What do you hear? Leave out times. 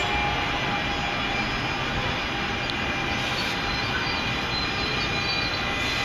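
A passenger train's coaches rolling past: a steady rush of wheels on rail with thin, high squealing tones from the wheels.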